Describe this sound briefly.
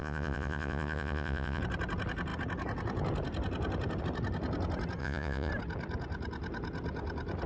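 A motorboat's engine running steadily, heard on board, with a fast, even mechanical chatter.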